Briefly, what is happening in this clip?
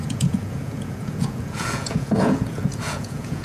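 Light clicks, taps and rubbing from hands and tools while soldering a cable's shield to the sleeve of a 1/4-inch TRS plug.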